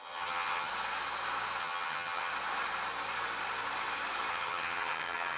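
Harbor Freight 1x30 belt sander switching on and coming up to speed, then running steadily with a motor hum and belt hiss. About five seconds in it gets louder and harsher as the cast brass butt plate is pressed to the belt to grind off the casting sprue.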